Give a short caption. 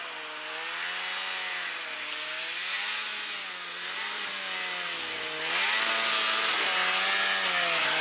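Snowmobile engine revving up and down.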